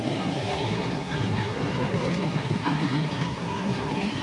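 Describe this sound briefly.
Street traffic heard from a moving vehicle.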